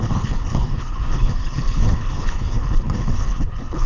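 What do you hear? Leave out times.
Wind rumbling on a body-worn camera's microphone over the scrape of short snowblades sliding on groomed snow.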